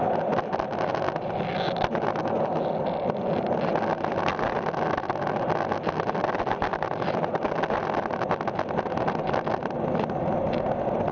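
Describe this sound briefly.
Skateboard wheels rolling on a concrete deck: a loud, steady rumble broken by scattered sharp clicks.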